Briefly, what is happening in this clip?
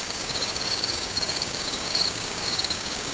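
An insect chorus.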